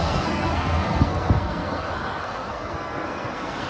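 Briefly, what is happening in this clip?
Motor traffic passing on a busy multi-lane road, heard from a moving bicycle.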